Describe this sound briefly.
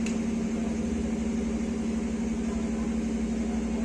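Steady machine hum with one strong low tone and its overtones, unchanging throughout, like a motor, fan or compressor running in a workshop.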